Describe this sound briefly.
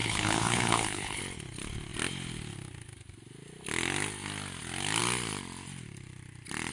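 Pit bike engine revving up and down again and again, its pitch rising and falling with each twist of the throttle.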